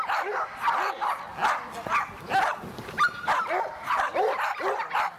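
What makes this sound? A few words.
dog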